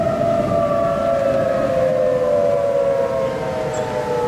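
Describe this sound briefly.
Outdoor tornado-warning sirens sounding a steady tone at two close pitches at once, wavering in loudness.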